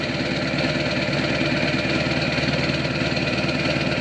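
Ford 7.3-litre Powerstroke V8 turbo-diesel idling cold after a cold start, heard at the tailpipe of its 4-inch turbo-back MBRP exhaust. It runs steadily with a loping idle.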